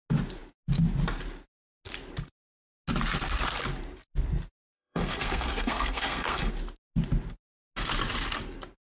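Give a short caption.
Foil trading-card pack wrappers crinkling and tearing as packs are handled and ripped open, with light thunks of packs and cards being set down; the sound comes in irregular bursts with brief silent gaps.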